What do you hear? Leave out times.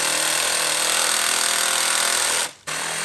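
Dewalt Atomic DCS369 20-volt compact reciprocating saw with its stock Dewalt blade cutting up tree branches.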